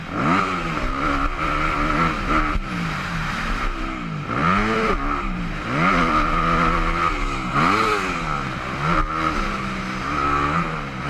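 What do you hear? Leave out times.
Yamaha YZ250F four-stroke single-cylinder motocross bike racing, its engine revving up and backing off over and over as the rider works the throttle and gears. Sharp knocks and clatter from the bumpy dirt track come through now and then, heard from a helmet camera.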